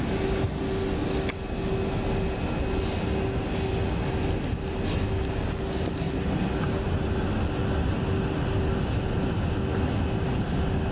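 Electric commuter trains running at speed on parallel tracks: a dense, steady rumble of wheels on rail with a constant droning tone from the running gear.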